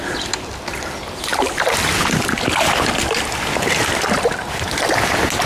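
Irregular small splashes and sloshing in shallow stream water as a small hooked trout thrashes on the line while being played in. The splashes are sparse at first and come thicker from about a second in.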